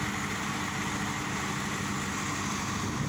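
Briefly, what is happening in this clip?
Diesel engine of a Mercedes-Benz Actros crane truck running steadily at a constant speed, powering its truck-mounted loader crane as the crane lifts a steel sign beam.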